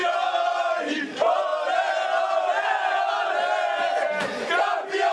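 A group of men chanting together in unison, a football victory chant, in long held phrases that break off briefly about one and a half seconds in and again about four and a half seconds in.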